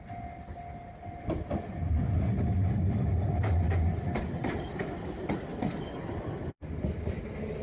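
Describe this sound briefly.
Kagoshima City tram approaching and passing over a level crossing.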